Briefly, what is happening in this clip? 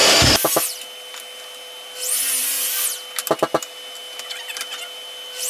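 Sliding mitre saw spinning up and cross-cutting sycamore strips.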